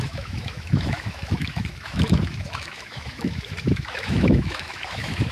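Wind buffeting the microphone in uneven low gusts, with a light hiss of moving air.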